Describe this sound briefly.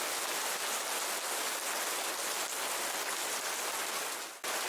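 Heavy rain falling steadily, an even hiss of countless drops.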